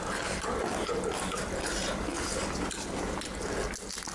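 Close, dense crackling and clicking as a crisp pani puri shell is cracked open with the fingers, with some clinks of dishes on the table.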